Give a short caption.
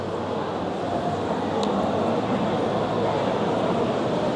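Exhibition-hall crowd noise.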